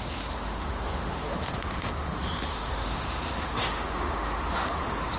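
Steady outdoor background hiss with a low rumble, broken by a few sharp clicks and brief high chirps.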